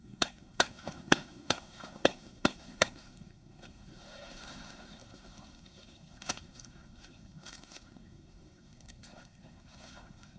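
A wet bundle of jute fibre slapped down on shallow muddy water while it is washed: seven sharp slaps at about two a second, then water sloshing and dripping off the fibre, with one more slap past the middle.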